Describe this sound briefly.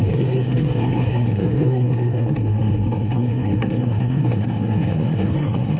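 Indian Scout Bobber's V-twin engine running at road speed.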